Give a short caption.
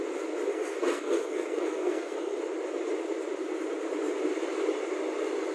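Covered freight wagons of a passing goods train rolling by close at speed: a steady loud rush and rattle of wheels on rails, with a few sharp knocks.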